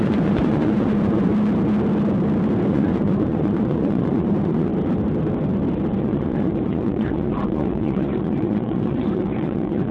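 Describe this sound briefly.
Airliner cabin noise during landing: a steady, loud rumble of jet engines and airflow with a low drone.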